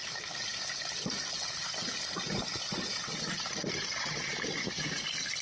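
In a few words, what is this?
pouring water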